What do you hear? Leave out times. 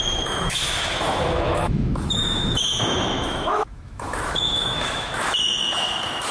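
Table tennis rally: the ball being struck back and forth, bouncing off the bats and the table, against the noise of a large hall with voices in it.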